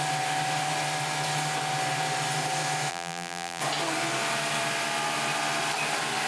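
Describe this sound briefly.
Kitchen noise at the stove.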